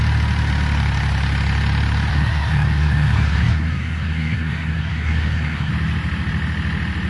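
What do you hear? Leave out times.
Diesel tractor engine running steadily as it drives a rotavator through the field, a low, even drone.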